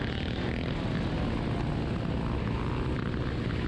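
Dirt bike engines running steadily while riding in a group, the nearest being the camera rider's own green Kawasaki, mixed with heavy wind noise on the microphone.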